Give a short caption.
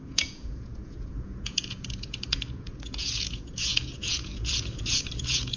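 Small ratchet wrench clicking as a freshly Loctited bolt is turned into the aluminium brake-side motorcycle rearset.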